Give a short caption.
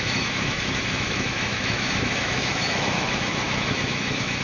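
2002 Suzuki GSX1400's oil-cooled inline-four, fitted with a Baby Face aftermarket exhaust, running at idle.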